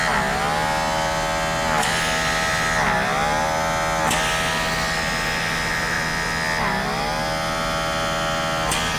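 Lumina Dermapeel suction facial device running steadily on level 4, a motor whine that dips briefly in pitch about four times as the tip is drawn down the nose. A few short sharp clicks sound over it.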